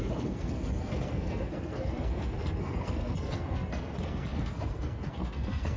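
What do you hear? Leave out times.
Norfolk & Western J-class 611 steam locomotive working past, its chime whistle sounding in blasts over rhythmic exhaust chuffs.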